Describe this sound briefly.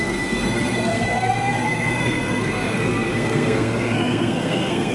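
A 12-car JR West Shin-kaisoku electric train of 225- and 223-series cars pulls away from the platform.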